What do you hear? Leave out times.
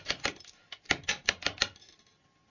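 Round carver's mallet striking the handle of a carving gouge, driving it into a block of wood.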